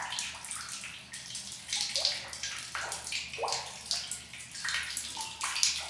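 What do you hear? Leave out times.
Spring water pouring from a spout into a stone well basin, running and splashing unevenly.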